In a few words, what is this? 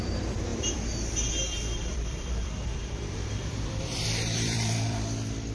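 vehicle engine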